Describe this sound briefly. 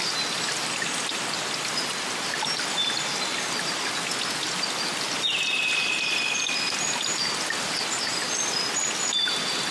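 Steady rush of running water from a forest stream.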